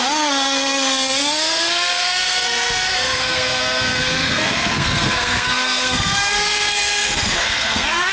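Small nitro glow engines of HPI MT2 radio-controlled monster trucks running at high revs, a high whine that rises and falls as the trucks accelerate and ease off, with more than one engine heard at once near the end.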